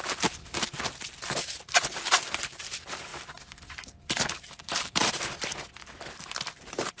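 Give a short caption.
Plastic packaging and packing tape crinkling, rustling and tearing as hands pull a parcel open, in an irregular run of crackles.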